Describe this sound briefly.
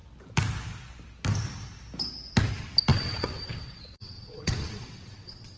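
Basketballs being dribbled on a hardwood gym floor.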